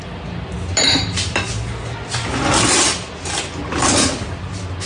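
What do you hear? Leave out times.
Metal wire whisk clinking against a mixing bowl and swishing through thick, lumpy pancake batter.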